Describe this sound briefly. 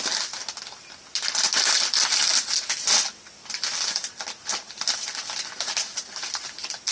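A plastic snack bag crinkling and rustling in irregular bursts as a small dog bites, noses and tosses it, with a few brief pauses.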